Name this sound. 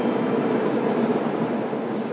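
train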